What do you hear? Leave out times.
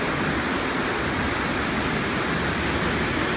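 Ocean surf washing onto a sandy beach, heard as a steady rush of noise.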